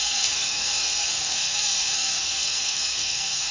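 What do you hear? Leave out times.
Air compressor's unloader hissing steadily after cut-out, bleeding the stored air out of the condenser aftercooler and slowly fading.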